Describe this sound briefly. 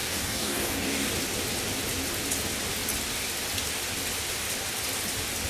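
Heavy rain falling steadily through a long roll of thunder.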